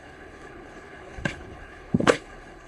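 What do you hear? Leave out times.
A handful of sharp knocks and clicks from a phone being handled and repositioned over a notebook, papers and a laptop.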